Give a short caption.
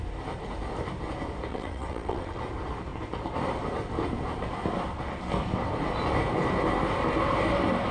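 Amplified plant materials played by hand and heard through loudspeakers.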